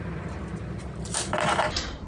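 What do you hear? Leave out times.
Small metal jewellery parts (ball chain, rings) and needle-nose pliers clinking and clicking against each other and a wooden desktop, in a few short clusters of clinks.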